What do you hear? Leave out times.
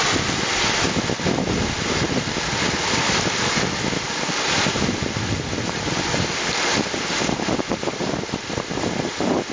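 Mountain river rushing steadily over granite slabs in a small whitewater chute.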